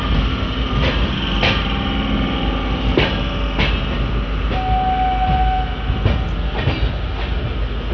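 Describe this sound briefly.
Passenger train running out of a station, heard from an open coach doorway: a steady rumble of wheels on the track with frequent clicks and clacks over the rail joints.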